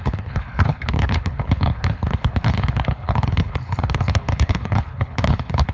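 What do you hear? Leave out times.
Aerial fireworks shells bursting in rapid succession: a dense, unbroken barrage of sharp bangs with deep booming rumble.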